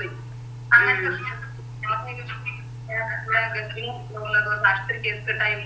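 A person speaking over an online video call, with a steady low hum underneath the voice.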